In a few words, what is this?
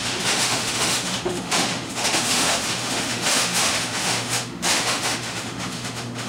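aluminium foil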